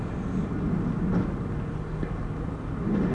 Soundscapes > Urban
An early morning recording in Lichfield city centre using my new Roland CS-10EM's Binaural Mics.
ambience, city-centre, field-recording, lichfield, morning, public, quiet